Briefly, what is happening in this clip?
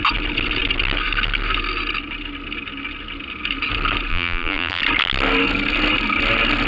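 Ride noise picked up by a handlebar-mounted camera on city streets: a steady engine-like drone with wind rush.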